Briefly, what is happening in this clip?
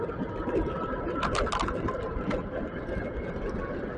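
Steady riding noise from an electric bike on a wet road: rumble of wind and tyres, with a faint steady whine from the Bafang BBSHD mid-drive motor.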